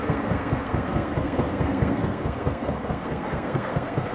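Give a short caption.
Narrowboat's traditional Petter McLaren B2 diesel engine running at cruising speed: a steady, even beat of slow exhaust pulses.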